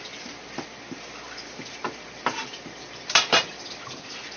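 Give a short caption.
Kitchen knife working a horse mackerel on a wooden cutting board: light scrapes and ticks as the scutes and leftover scales are taken off.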